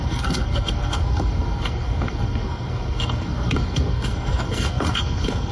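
Light scrapes and clicks of a small curved PVC piece being handled and pressed against a 4-inch PVC pipe while it is test-fitted over a hole, with two sharper plastic clicks about three and a half and four and a half seconds in.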